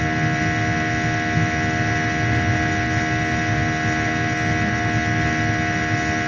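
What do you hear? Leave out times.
Steady electrical hum made of several constant tones over a low background haze, with no other events.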